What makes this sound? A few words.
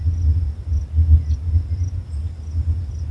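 insects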